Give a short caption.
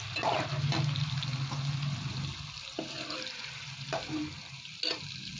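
Raw chicken pieces sizzling in hot oil and butter in a metal karahi as they are first browned.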